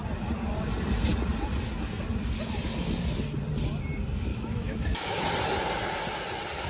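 Outdoor wind buffeting the microphone, a gusty rumble under a rushing hiss. About four and a half seconds in it changes abruptly to a thinner, steadier hiss.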